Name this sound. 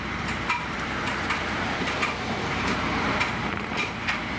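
fire truck engine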